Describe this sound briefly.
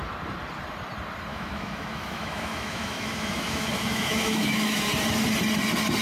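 Electric multiple-unit train's steady low rumble from down the line.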